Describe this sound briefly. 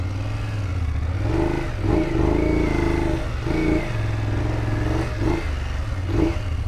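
Off-road motorcycle engine running.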